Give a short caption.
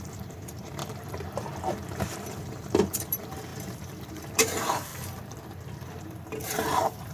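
Aloo matar curry simmering quietly in a kadhai, with a few short scrapes and clinks of a spatula against the pan.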